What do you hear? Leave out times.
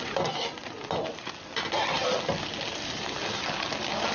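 Pork-and-egg omelette sizzling in oil in a steel wok, with a metal spatula scraping and clinking against the wok several times.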